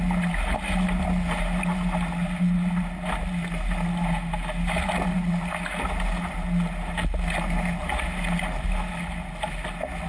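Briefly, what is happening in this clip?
Chrysler Musketeer catamaran hull driving through choppy waves at speed: continuous rushing water with irregular splashes of spray, over a steady low drone.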